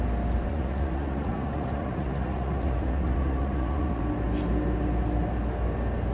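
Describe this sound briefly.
Steady background noise: a low rumble with hiss and a few faint steady hums.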